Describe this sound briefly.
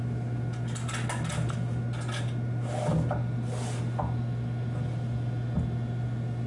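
Steady low mechanical hum with a few fainter higher tones, unchanging throughout.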